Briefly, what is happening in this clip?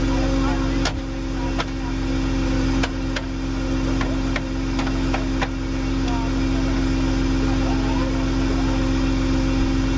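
A vehicle engine running steadily at one even pitch.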